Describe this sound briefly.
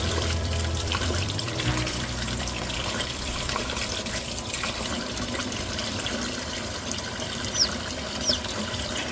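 Kitchen faucet running steadily, the stream splashing onto hands and a chick held under it to soften a pasted-up vent.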